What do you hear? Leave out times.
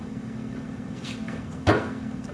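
Knocks and taps as a greased steel sleeve is forced into a tight polyurethane suspension bushing, the bar end pressed against a wooden workbench.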